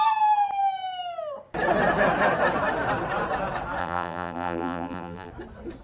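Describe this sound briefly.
Chihuahua howling.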